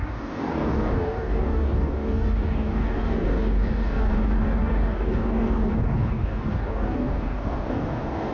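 City road traffic heard from a bicycle: a motor vehicle's engine running close by, giving a steady hum from about half a second in, over a constant low rumble.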